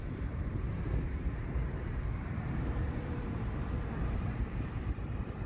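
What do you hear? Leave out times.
Steady low rumble of engine and tyre noise inside the cabin of a moving car.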